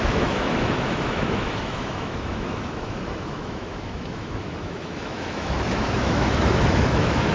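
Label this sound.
ocean surf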